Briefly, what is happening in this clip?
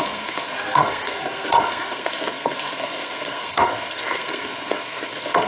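Large knife chopping raw chicken pieces on a wooden block.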